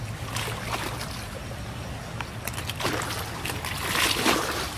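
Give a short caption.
Low, steady drone of a large ship's engines carried across open water, with short irregular swishes now and then.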